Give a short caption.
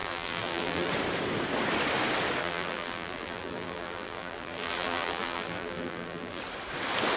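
Ocean surf.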